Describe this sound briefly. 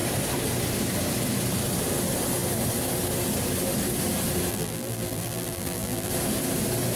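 Citizen C32 CNC Swiss-type lathe running a machining cycle: a steady machine hum under the hiss of cutting coolant spraying inside the enclosure.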